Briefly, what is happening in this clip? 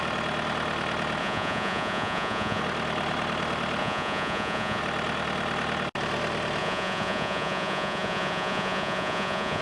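John Deere 2030A tractor engine idling steadily, started up after the gearbox shift-lever seal was replaced.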